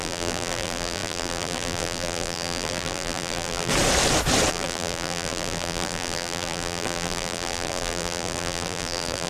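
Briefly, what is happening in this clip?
Steady rushing noise like flowing stream water.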